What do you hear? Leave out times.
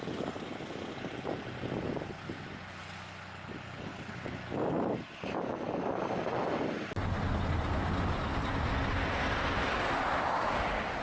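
Scania V8 truck engine running as the tractor unit drives past on a motorway, amid road traffic and the tyre noise of passing cars.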